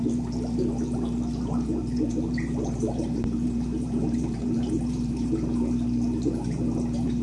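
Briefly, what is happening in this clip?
Air-driven aquarium sponge filter bubbling and gurgling continuously over a steady electric hum from the air pumps.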